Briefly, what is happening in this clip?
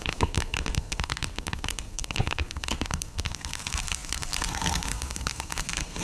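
Fingernails scratching rapidly on a bar of dark chocolate, close to a microphone.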